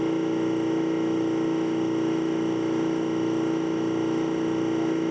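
Vacuum pump running steadily with a constant hum, pulling the vacuum chamber down toward about 29 inches of vacuum.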